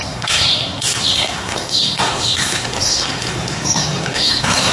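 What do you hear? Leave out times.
White PVC stretch-ceiling film crinkling and rustling as it is handled and cut, with a few sharp clicks and small high squeaks of the plastic.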